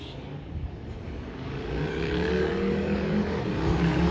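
Sydney Trains electric suburban train approaching, growing steadily louder: a low motor hum with a whine that rises in pitch from about halfway through.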